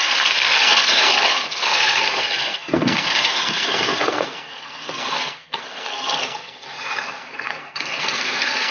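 Handmade toy tractor rattling and scraping as it runs over a stone floor, its metal parts clattering in a dense, continuous noise that drops out briefly a few times.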